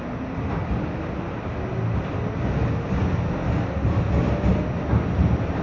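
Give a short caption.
Kawasaki R68A subway car heard from inside as it gathers speed.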